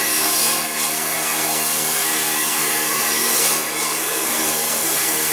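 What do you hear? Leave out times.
Dental amalgamator shaking an amalgam capsule at high speed to mix powdered alloy with liquid mercury. It runs with a steady, harsh mechanical buzz and hum.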